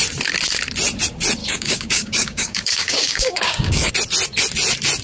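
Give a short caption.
Aerosol spray-paint can (Sherlux white) hissing in quick, repeated spurts as a white topcoat is sprayed over gray primer.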